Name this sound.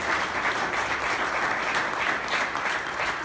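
applause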